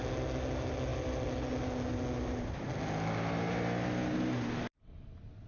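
KTM 1290 Super Duke R V-twin engine running hard on track, heard onboard with wind rush. The revs hold high and steady, break briefly about halfway (a shift or throttle change), then climb slowly again. The sound cuts off suddenly near the end, leaving quieter road noise.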